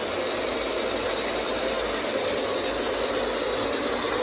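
Several O gauge model trains running on Fastrack O27 track: a steady mechanical whir of wheels and motors on the metal rails.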